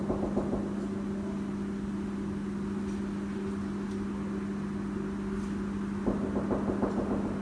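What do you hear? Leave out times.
Steady low mechanical hum.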